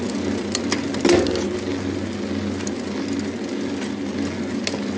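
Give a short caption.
Steady road and traffic rumble picked up by a camera on a moving bicycle.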